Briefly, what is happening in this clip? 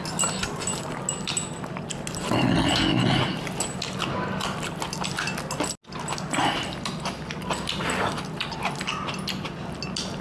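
Close eating sounds of mutton chaap being eaten by hand: wet chewing and lip smacking, with scattered small clicks and clinks against a steel bowl.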